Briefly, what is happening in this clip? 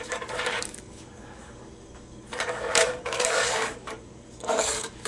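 Hands gathering plastic magnetic alarm contacts and their thin wires off a tabletop and setting an alarm panel circuit board down: several bursts of clattering and rustling with sharp clicks.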